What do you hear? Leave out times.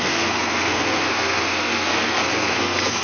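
Trailer-mounted diesel concrete pump running steadily while pumping concrete from a mixer truck's feed.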